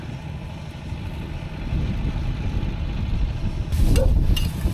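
Strong wind buffeting the microphone over the steady running of a construction-site generator, louder for a moment about four seconds in.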